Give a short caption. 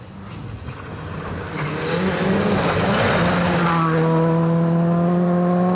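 Rally cars accelerating hard along a gravel stage, one pass after another. The engines rev up through the gears, and the pitch drops sharply at each upshift. There are three separate passes.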